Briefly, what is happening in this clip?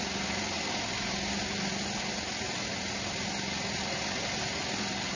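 Gravity-feed spray gun spraying clearcoat: a steady hiss of air and paint mist over a constant machine hum.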